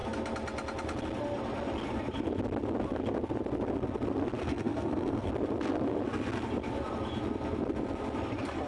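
A sailboat's engine running steadily under way, with wind and water noise over it.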